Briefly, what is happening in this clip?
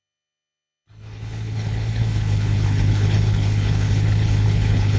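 Kawasaki Versys 1000 inline-four engine running through an SP Engineering aftermarket silencer.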